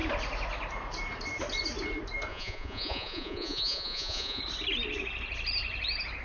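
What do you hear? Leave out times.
Caged canaries singing long, high songs of fast trills and rolled runs of rapidly repeated notes. A pigeon's low cooing comes in at times underneath.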